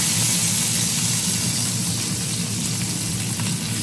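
Steak frying in hot butter in a pan, a steady sizzle that eases slightly after about two seconds.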